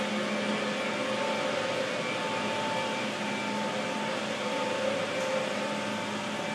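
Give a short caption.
Running chillers: a loud, steady machine drone with several held tones over a dense hum.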